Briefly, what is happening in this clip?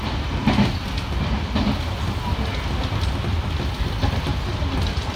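Nankai electric commuter train running at speed, heard from inside the front car behind the driver's cab: a steady low rumble with frequent clicks of the wheels going over rail joints.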